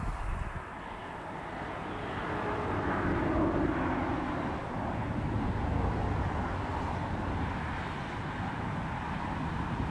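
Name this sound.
engine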